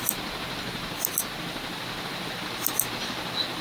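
Three pairs of short, faint clicks over near silence, each pair a quick double click, the pairs coming a little over a second apart: a computer mouse being clicked.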